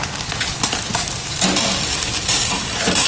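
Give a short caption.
Burger patties sizzling over charcoal on a wire grill grate, with sharp clicks of metal tongs against the grate.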